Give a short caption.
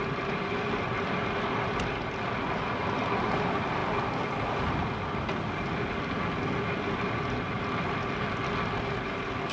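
Steady wind and tyre noise from a road bike rolling along a concrete road, heard through a bike-mounted action camera's microphone.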